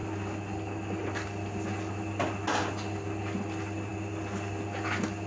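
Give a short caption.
Beko WMA 1510 W front-loading washing machine washing a load in sudsy water: a steady motor hum under the turning drum.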